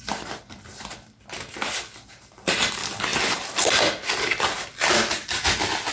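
Cardboard shipping box handled and opened by hand: faint rubbing of cardboard at first, then louder scraping and rustling in the second half with a few sharp tearing sounds.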